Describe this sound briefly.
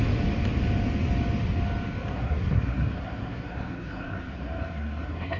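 Meitetsu electric train rumbling away after passing through the station, its noise fading steadily.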